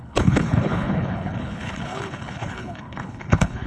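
Aerial fireworks shells bursting: two sharp bangs in quick succession near the start, a lingering rumble after them, then another pair of bangs about three and a half seconds in.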